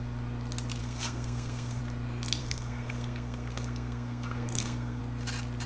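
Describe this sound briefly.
A person chewing and biting into a Hot Pocket, soft wet chewing with scattered small crunches. A steady low hum runs underneath.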